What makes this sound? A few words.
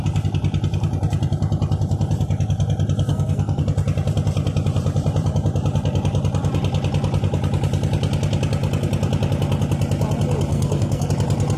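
boat engine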